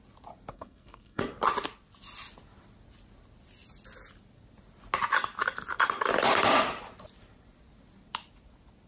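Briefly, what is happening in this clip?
Hands handling and opening small plastic toy cases over a glass dish of slime.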